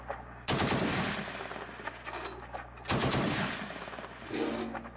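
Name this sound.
machine gun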